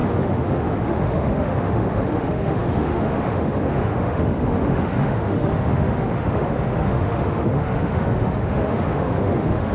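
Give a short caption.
Steady, loud rush of airflow buffeting the microphone of a camera carried on a model glider in flight.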